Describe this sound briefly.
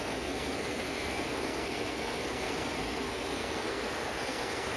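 Cockpit noise of a Yak aerobatic plane in flight: the radial engine's steady drone mixed with the rush of the slipstream, holding constant throughout.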